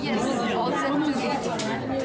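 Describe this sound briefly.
Several voices talking over one another in conversational chatter.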